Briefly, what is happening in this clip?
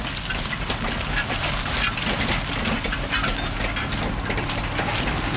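A White 4-225 tractor's turbocharged Caterpillar 3208 V8 diesel runs steadily under load while the disc harrow's blades cut the soil and crunch through corn stalks, a dense crackling rush over the engine's drone.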